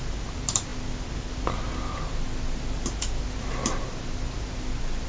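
A few faint computer mouse clicks, spaced a second or more apart, over near silence.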